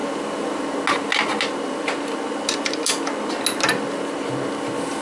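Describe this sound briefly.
A 1/4-20 tap turned by hand in a mini mill's chuck, threading a hole in a brass key: scattered faint metallic clicks and ticks over a steady low hum.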